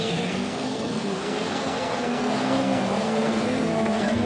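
A tuff truck's engine running hard under throttle, its pitch held high and wavering slightly as the driver works the throttle, over a rush of tyre and dirt noise.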